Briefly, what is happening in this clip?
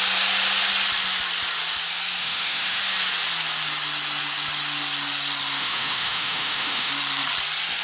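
Electric power tool running under load over a harsh, hissing rasp.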